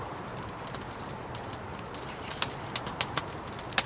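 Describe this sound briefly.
Wood campfire crackling, with irregular sharp pops and snaps, some much louder than others.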